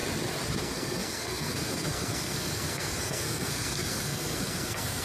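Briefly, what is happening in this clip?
Miniature ride-on train rolling along its narrow track: a steady rumble of the cars, with a few sharp clicks.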